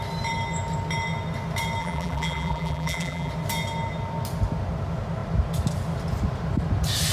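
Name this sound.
diesel locomotive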